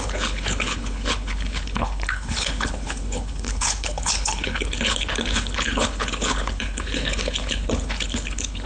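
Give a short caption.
Close-miked chewing of raw beef tartare with a slice of cheese, with many short mouth clicks and smacks.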